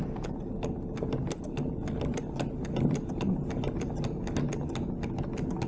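Hand-cranked wooden automaton running: its wooden cams and followers on a metal crank shaft clack in a quick, uneven run of clicks, several a second.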